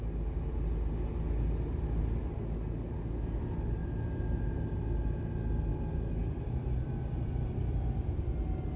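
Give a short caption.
Volvo B7TL bus running, its 7.3-litre Volvo D7C diesel and ZF Ecomat automatic gearbox giving a steady low rumble.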